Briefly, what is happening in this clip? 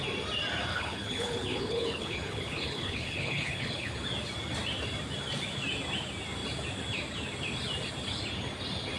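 Small birds chirping in quick, repeated short falling notes. Under them run a steady high insect drone and a low background hiss.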